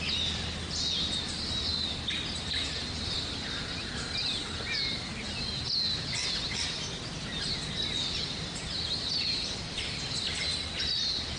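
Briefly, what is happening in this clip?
Many small birds chirping and twittering without a break, a dense chorus of short, high calls over a steady low background hum.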